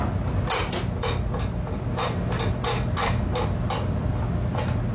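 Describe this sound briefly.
Small metal parts and hand tools clinking against each other and the concrete floor as they are handled. It is a string of irregular sharp clinks with a short ring, about a dozen of them.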